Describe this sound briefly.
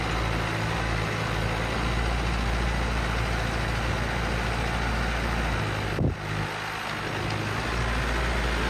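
Mahindra Arjun Novo 605's 57 hp turbo-diesel tractor engine, its diesel pump modified, running steadily under load while pulling a spring-tine cultivator through the soil.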